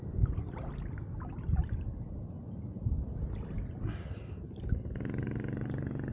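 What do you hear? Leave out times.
Small boat moving along a river: a steady low rumble of water and wind, with scattered splashes and knocks.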